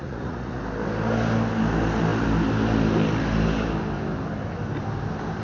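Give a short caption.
A motor vehicle's engine running steadily.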